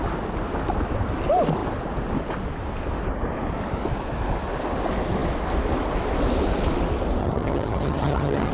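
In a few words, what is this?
river rapids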